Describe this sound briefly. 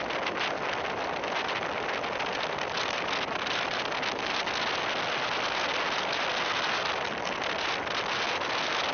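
Wind rushing over the microphone of a handlebar-mounted camera on a road bike descending at speed: a loud, steady rushing noise with no breaks.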